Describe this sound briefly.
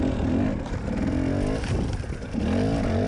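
Husqvarna TX 300 two-stroke enduro dirt bike engine under a rider's throttle on a trail, its revs rising and falling over and over as the rider opens and closes the throttle.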